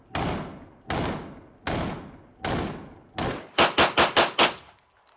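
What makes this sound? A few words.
pistol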